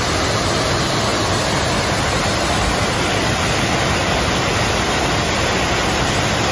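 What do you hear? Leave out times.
Waterfall: water pouring down a rock face into a shallow pool, a steady rushing with no break.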